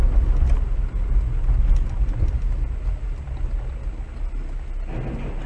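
Steady low rumble of a car driving slowly on a wet street, recorded by a dashcam inside the car.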